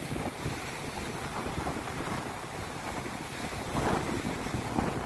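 Rough sea surf washing against a boulder jetty, with wind rumbling on the microphone. Two louder surges come near the end.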